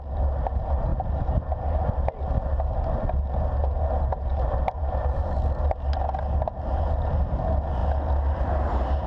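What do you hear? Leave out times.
Wind rushing over a handlebar-mounted action camera's microphone on a moving road bike, with a low rumble of tyres rolling on asphalt and frequent small knocks.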